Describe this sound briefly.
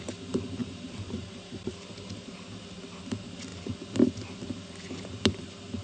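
Plastic LEGO-compatible building bricks clicking and clattering as they are handled and pressed together, with scattered sharp clicks over a steady background hiss.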